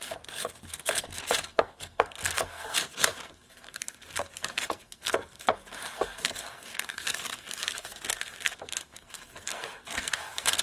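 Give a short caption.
Parchment paper crinkling and disposable gloves rubbing as hands press crumbly butter crust dough into a lined square baking pan: irregular crackles and rustles.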